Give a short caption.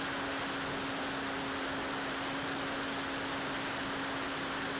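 P-51 model plane's motor and propeller running at a steady pitch, heard from a camera mounted just behind the spinning propeller, with heavy wind rush.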